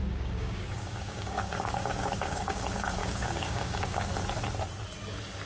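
Banana bun dough deep-frying in hot oil: the oil sizzles and crackles, busiest from about one to three seconds in and settling after, over a steady low hum.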